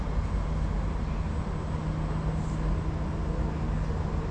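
Steady low hum and rushing noise of a stationary Singapore MRT train standing at a station platform with its doors open, heard from inside the car.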